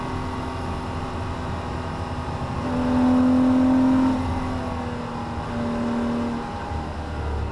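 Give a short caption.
Porsche Cayman S (987.2) 3.4-litre flat-six heard from inside the cabin, accelerating hard through the gears.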